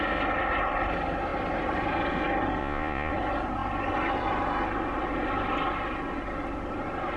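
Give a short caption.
Eurocopter EC145 T2 twin-turbine helicopter flying overhead: a steady rotor and engine sound carrying a whine of several steady tones over a low rumble, swelling and easing slightly as it passes.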